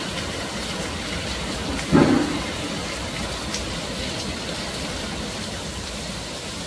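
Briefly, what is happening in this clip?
Steady rain falling, an even hiss with scattered faint drip ticks.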